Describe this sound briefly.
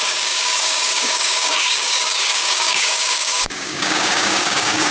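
Marinated chicken frying in hot oil with onion, garlic and ginger.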